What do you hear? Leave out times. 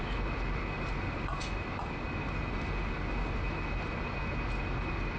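Steady drone of a commercial kitchen's background machinery with a thin, steady high whine over it. Now and then a light click as chopsticks tap a stainless steel mixing bowl.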